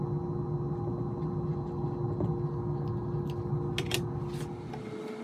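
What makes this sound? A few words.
glue granules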